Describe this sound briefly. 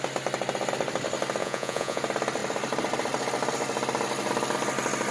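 Craftsman 5 HP two-stroke snow blower engine running steadily just after a cold start, with a fast, even firing rattle.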